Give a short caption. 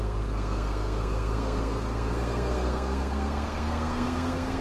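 BMW R 1250 GS boxer-twin engine under a rider's throttle.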